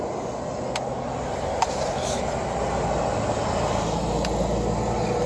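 Rumble of a passing motor vehicle, swelling about three and a half to four and a half seconds in, with a few faint clicks over it.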